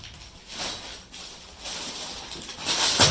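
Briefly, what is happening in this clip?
Rustling of suit fabric being handled and unfolded.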